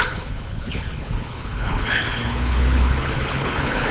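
A short vehicle horn toot just after the start, over street traffic noise; a vehicle engine rumble then grows louder about three seconds in as traffic passes.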